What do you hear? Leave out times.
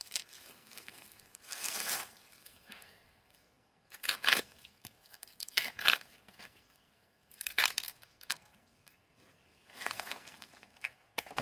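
Sheaths being torn off fresh bamboo shoots by hand.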